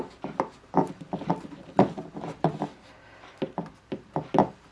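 Fingertips dabbing into and pulling away from tacky silicone caulk on a plastic cooler lid to texture it, making a run of irregular short sticky clicks and smacks.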